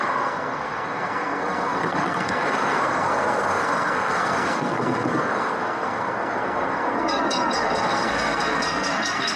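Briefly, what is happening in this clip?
Rushing road-traffic noise.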